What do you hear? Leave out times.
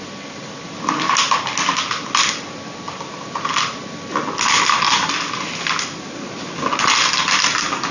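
Hollow plastic treat ball with dry treats inside, rattling as a cat noses it and rolls it across a tiled floor, in short bursts with pauses between.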